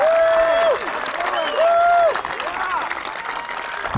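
Crowd applauding and cheering, with two long whoops standing out: one just after the start and one about two seconds in.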